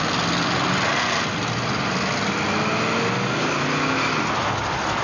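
Car engines in slow street traffic, with a silver Chrysler A-body coupe passing close by, its engine note rising a couple of times as it accelerates.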